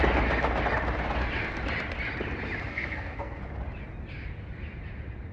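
A dense, rapid chatter of clicks and chirps from a film soundtrack, fading steadily.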